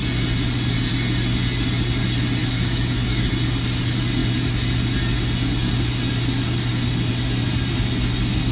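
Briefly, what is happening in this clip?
Water hissing from a garden-hose spray nozzle into a cast iron disco wok over a propane burner, which runs steadily underneath.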